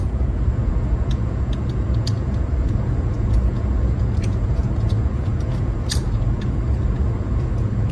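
Screwdriver working out screws from a cassette deck's capstan assembly: a few scattered small metallic clicks and taps, the sharpest about a third of half a second in and again about five and a half seconds in, over a steady low hum.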